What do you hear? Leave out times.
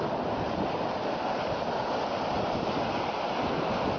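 Steady, loud rushing of wind buffeting the microphone mixed with surf, with no distinct events.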